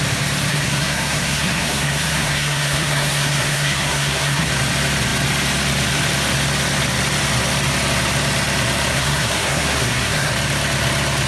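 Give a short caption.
Morgan Plus 4's four-cylinder engine idling steadily, an even low hum.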